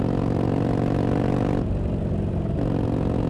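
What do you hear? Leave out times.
2016 Harley-Davidson Forty-Eight's 1200 cc V-twin running loud through a newly fitted aftermarket muffler under way. The pitch rises under throttle and breaks off briefly several times, as at gear shifts.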